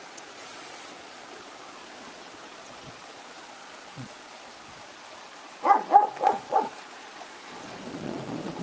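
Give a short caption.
Thunderstorm.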